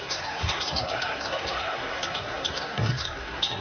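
Basketball dribbled on a hardwood court, with a few low bounces and scattered sneaker squeaks, over steady arena crowd noise.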